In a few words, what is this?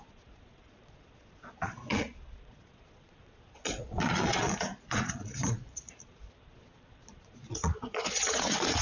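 kittens playing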